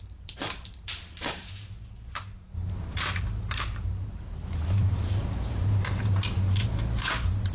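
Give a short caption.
A CO2-powered, shell-ejecting airsoft pump shotgun (Maruzen M1100 internals in a Tokyo Marui SPAS-12 body) being fired and pumped.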